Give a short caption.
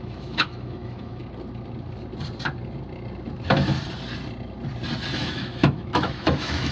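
Plastic refrigerator door bin and crisper drawer being handled: a few single sharp clicks.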